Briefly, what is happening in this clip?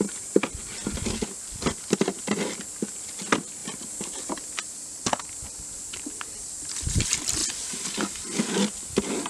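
Wooden spoon stirring a thick flour-and-water paste in the pot of an old deep fryer, with irregular wet squelches and scrapes against the pot. The flour is being cooked into hot water as the binder for homemade paint.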